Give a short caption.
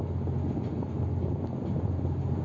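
Diesel engines of a landing-craft cargo vessel running steadily under way, a loud, even low drone, with a few faint clicks over it.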